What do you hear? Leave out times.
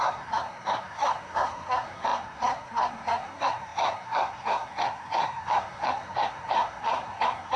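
HO scale model steam locomotive's sound system sounding its chime whistle, several notes at once, in three blasts.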